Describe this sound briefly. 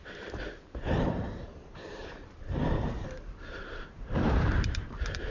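A mountain biker breathing hard while riding.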